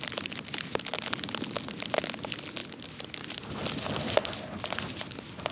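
Blizzard wind buffeting the phone's microphone, with wind-driven snow pelting it in a dense, rain-like patter of small ticks.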